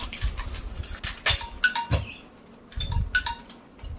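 Foil potato chip packets crinkling in the hands, and chips crunching as they are eaten: a run of sharp, irregular crackles.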